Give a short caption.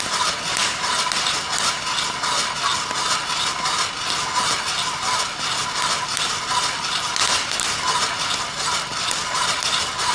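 Coffee beans tumbling and rattling inside an Aubercraft hand-cranked stainless mesh drum roaster as it is turned over a gas flame, a dense steady patter of small ticks over a steady hiss.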